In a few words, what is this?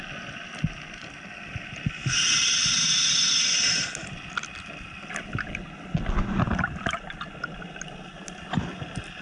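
scuba regulator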